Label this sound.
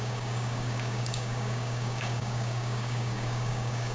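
computer mouse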